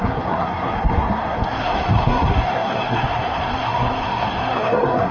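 Wind and road noise on the microphone of a camera riding along on a moving road bike, steady, with uneven low buffeting from the wind.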